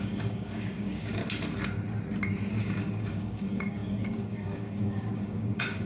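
Scattered metallic clicks and clinks as a chrome basin mixer tap and its braided flexible supply hose are pulled up through the tap hole of a ceramic wash basin. The loudest knock comes about five and a half seconds in, over a steady low hum.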